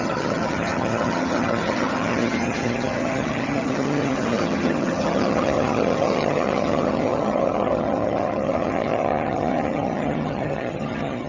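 Turbodiesel SUVs, a Toyota Fortuner and an Isuzu MU-X, at full throttle down the drag strip. Their engine note climbs steadily and drops at a gear change about four and a half seconds in.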